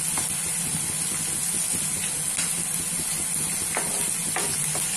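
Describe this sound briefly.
Onions, peanuts and curry leaves sizzling steadily in hot oil in a non-stick wok, with a few sharp clicks of a metal slotted spatula against the pan.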